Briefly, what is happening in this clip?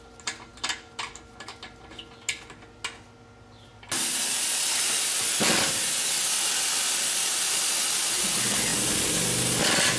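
Metal clicks of lug nuts being threaded onto the wheel studs by hand.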